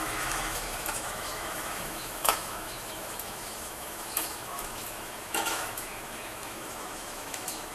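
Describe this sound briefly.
Hot oil sizzling steadily in a frying pan after a batch of small fish.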